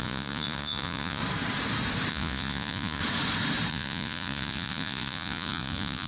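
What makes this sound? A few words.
tram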